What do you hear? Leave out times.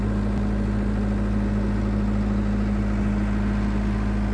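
Komatsu PC130 excavator's diesel engine idling steadily, a constant even drone with a low hum.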